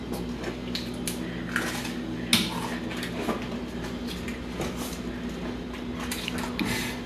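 Soft clicks and rustles of Oreo cookie packets and a plate being handled on a kitchen countertop, a few at a time, over a steady low hum.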